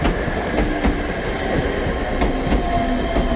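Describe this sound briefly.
Meitetsu electric train drawing nearer, its wheels clacking over the rail joints and growing louder.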